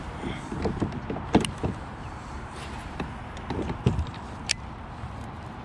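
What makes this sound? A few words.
knocking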